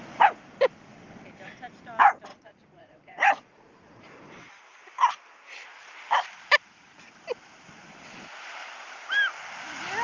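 A puppy barking in short, sharp yaps at a piece of driftwood it is wary of, about eight yaps spaced over several seconds, then a few high whines near the end.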